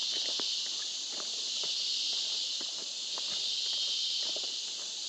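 A steady high-pitched chorus of insects, with irregular footsteps on the walking path.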